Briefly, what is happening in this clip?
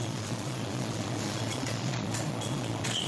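A few light clicks and taps of metal bike parts being handled.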